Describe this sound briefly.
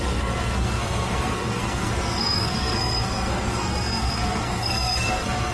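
Chizu Express HOT3500 diesel railcar running along the line, heard from inside at the front: a steady engine and track rumble.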